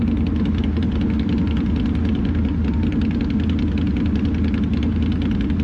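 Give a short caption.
Can-Am ATV engine running steadily under way.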